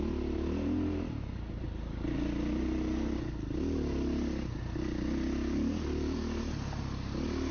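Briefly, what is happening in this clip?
Beta dirt bike engine riding singletrack, the engine note rising and falling in short stretches as the throttle is opened and rolled off.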